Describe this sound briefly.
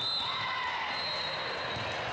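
Volleyball gym ambience: balls being struck and bouncing on the hardwood courts, short high squeaks, and voices calling out, all echoing in a large hall.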